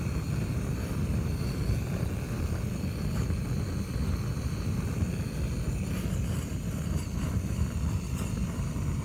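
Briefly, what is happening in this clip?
Handheld gas torch burning steadily with a constant low rushing roar as its flame singes the fur off a small animal's carcass.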